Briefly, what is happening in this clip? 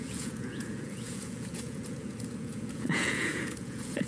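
Cats scuffling in dry leaf litter and scrabbling at a tree trunk: soft, scattered rustling.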